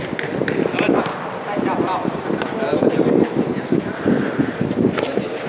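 Football players' shouts and calls across the pitch, with a few sharp ball kicks scattered through.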